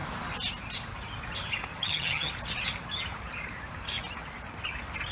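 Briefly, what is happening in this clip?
Birds chirping, many short calls coming quickly one after another, over a steady low rumble.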